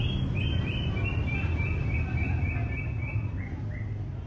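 A bird calling a rapid run of about a dozen short, high notes, about three a second, each falling slightly, over a low steady rumble. The run stops about three and a half seconds in, and two more notes follow.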